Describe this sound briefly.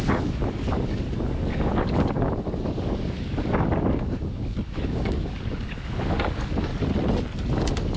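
Steady wind buffeting the microphone on a small fishing boat, with its outboard motor running and choppy sea water washing against the hull.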